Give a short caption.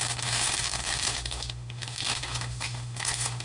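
Paper stationery crinkling and rustling as it is handled, in bursts with short pauses, over a steady low hum.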